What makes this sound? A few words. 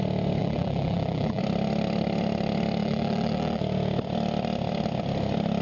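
kart engine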